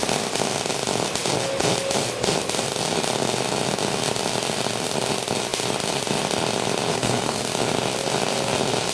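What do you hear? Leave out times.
Millermatic 251 MIG welder's arc running one continuous bead with argon-CO2 shielding gas.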